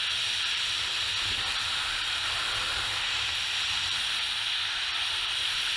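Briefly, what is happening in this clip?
Wind rushing over the microphone of a helmet-mounted action camera on a fast speedriding descent.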